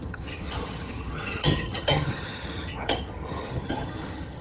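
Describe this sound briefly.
Forks and spoons scraping and clinking against metal plates while noodles are eaten, in scattered irregular clinks.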